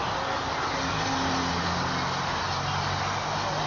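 Small steam tank locomotive running toward the listener with its coach, working steadily with a low hum under a broad rushing noise.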